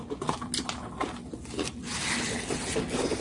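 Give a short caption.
Crunchy bites and chewing of breaded fried chicken.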